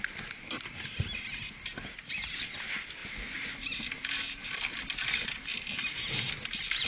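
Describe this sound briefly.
Yamaha TTR125 trail bike engine running loudly.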